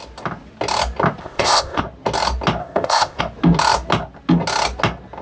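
Hand pump of a yacht's hydraulic backstay adjuster being worked stroke after stroke to build pressure in the ram: a steady run of mechanical clacks, about three a second, growing loud about a second in.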